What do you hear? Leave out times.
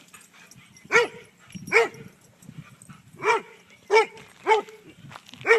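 A dog barking during rough play with other dogs.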